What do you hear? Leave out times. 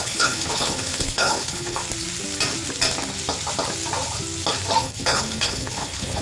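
Lemongrass and chopped onion sizzling in hot oil in a wok, stirred with a metal spatula that scrapes and clicks against the pan.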